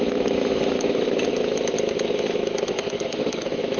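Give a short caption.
Dirt bike engine running under throttle while riding a dirt trail, with scattered light clicks and rattles.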